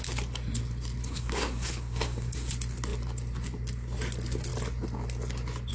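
Rustling and crinkling as a denim tote bag is handled and turned over, its handles still in protective wrapping, with many small clicks. A low steady hum sits underneath.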